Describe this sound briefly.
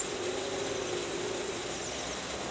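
Outdoor ambience: a steady hum of distant traffic, with a few brief, faint, high bird chirps.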